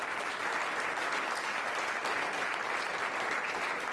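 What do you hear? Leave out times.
Stand-up comedy audience applauding a joke, with dense, steady clapping.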